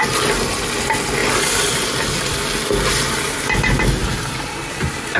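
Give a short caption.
Meat, bones and vegetables starting to fry in olive and sunflower oil in a pot on the heat.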